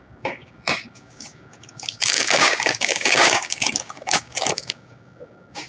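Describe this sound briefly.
Trading cards being handled.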